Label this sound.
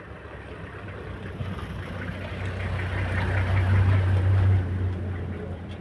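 engine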